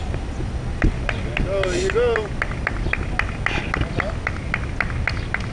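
Sharp claps in a fast, even rhythm, about four a second, starting about half a second in, with a brief shout around one and a half seconds in.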